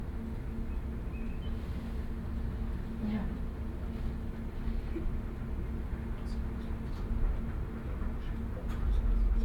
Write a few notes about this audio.
Hamm, Hauptbahnhof, main station. the train can't continue because of an electrical defect. doors are open, people waiting in and outside, making phone calls, talking, ideling. a train passes at the opposite track. a strange periodic hum from a hidden control panel indicates malfunction. (tech note: Olympus LS5, OKM2, binaural.)